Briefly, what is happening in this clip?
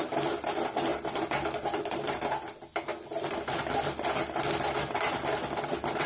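Wooden handle stirring thick ragi kali dough hard in a steel pot: a fast, continuous clatter of wood knocking and scraping against the pot.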